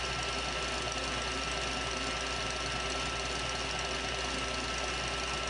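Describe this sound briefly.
KitchenAid Classic tilt-head stand mixer running steadily, its wire whip beating heavy cream in a stainless steel bowl as it thickens into whipped cream. The motor gives a constant whine over a fluttering whir from the whip.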